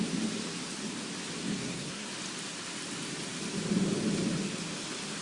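Heavy rain pouring with rolling thunder, which rumbles low and swells again about three and a half seconds in.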